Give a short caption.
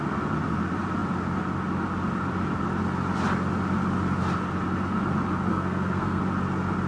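Car driving along a country road: steady engine hum and tyre noise.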